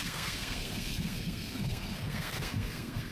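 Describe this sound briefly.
Bow wave of a sailing yacht under way rushing and splashing along the hull, with wind buffeting the microphone.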